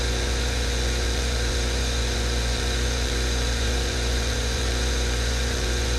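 Steady electrical mains hum with a light hiss, unchanging throughout.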